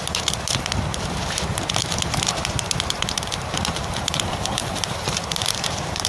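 Small wood campfire crackling: irregular sharp pops and snaps over a low steady rumble.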